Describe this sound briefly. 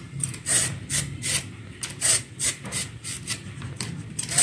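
Hand peeler shaving thin slices off a raw bamboo shoot into a plastic basket.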